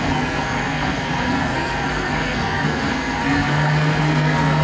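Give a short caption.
Countertop electric blender switched on and running steadily, blending blueberries, vanilla ice cream and milk into a shake.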